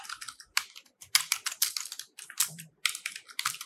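Typing on a computer keyboard: an irregular run of quick keystrokes with a couple of brief pauses.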